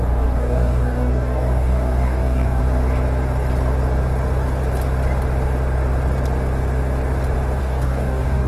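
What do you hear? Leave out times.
Rotax 912 flat-four engine of a CSA PS28 Cruiser light aircraft idling on the ground, heard from inside the cockpit.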